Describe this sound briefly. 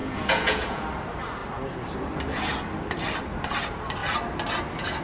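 Irregular scraping and clinking strokes of a metal cooking utensil against a pan, over a steady low background hum.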